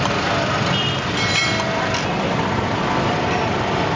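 Steady din of road traffic around a busy street-food stall, with a brief high-pitched squeal about a second in.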